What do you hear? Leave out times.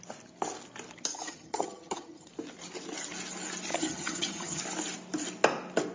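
Metal spoon stirring thin sorghum-flour batter in a steel bowl, with repeated clinks and scraping against the bowl's sides.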